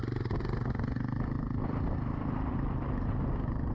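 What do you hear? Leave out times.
Beta Xtrainer 300 two-stroke enduro motorcycle engine running steadily under load.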